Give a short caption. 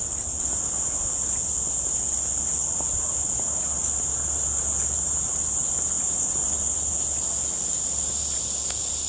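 Summer insect chorus: a steady, high-pitched drone of many insects singing together.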